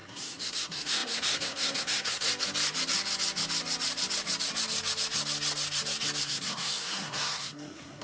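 A hand-held abrasive block rubbed briskly back and forth over the flat face of a York stone (sandstone) disc, giving a fast, even rhythm of scraping strokes that stops near the end.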